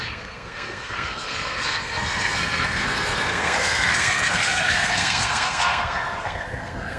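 Radio-controlled model jet's turbine engine whining as the jet makes a pass. It grows louder to a peak about three and a half to five and a half seconds in, its pitch bending down as it goes by, then fades somewhat.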